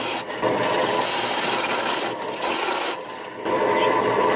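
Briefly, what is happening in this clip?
Abrasive scraping and rubbing on the rusty steel of an old cleaver during rust removal, in several long loud stretches.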